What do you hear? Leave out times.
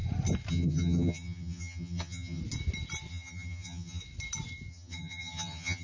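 A small flock of sheep moving past, with occasional bleats, scattered clicks and a faint steady ringing that breaks off now and then.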